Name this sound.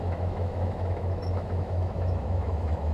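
diesel engine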